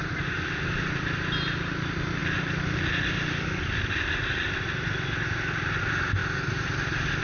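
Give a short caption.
Small motorbike engine running steadily while riding, with the hum of surrounding motorbike traffic.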